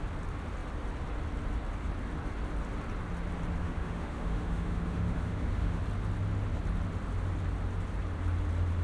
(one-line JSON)
{"title": "Athens, Metropolitan hotel - hotel yard", "date": "2015-11-06 09:57:00", "description": "(binaural) ambience of the hotel yard. a place meant to relax near a fountain in the back of the hotel. but there is a lot of traffic noise trapped here from a nearby expressway as well as from air conditioning units. it was rather impossible to relax and have a quiet conversation. (sony d50 + luhd pm-01)", "latitude": "37.94", "longitude": "23.70", "altitude": "9", "timezone": "Europe/Athens"}